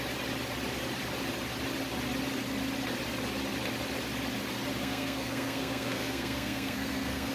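Steady low electrical hum with a faint hiss from a CRT television while it searches for channels.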